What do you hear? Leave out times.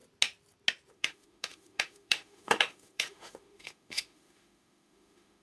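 A metal utensil clinking and scraping against an enamel bowl in a quick, irregular run of sharp knocks while thick fish-bait dough is worked and scooped out.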